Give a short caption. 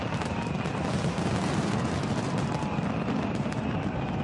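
Large fireworks display: dense rapid crackling and popping over a continuous low rumble of shell bursts.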